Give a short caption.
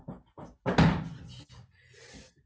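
Off-screen banging over a video call: a few light knocks.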